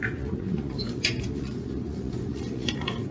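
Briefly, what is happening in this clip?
Papers being leafed through and handled at a table: scattered rustles and short sharp clicks over a steady low hum.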